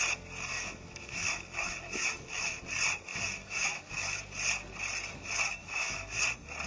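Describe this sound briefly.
Handsaw cutting through a fallen tree branch: a steady, even rhythm of back-and-forth rasping strokes through the wood.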